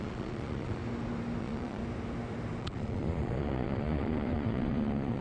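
Steady low motor hum over a constant rushing noise, with one short click about two and a half seconds in.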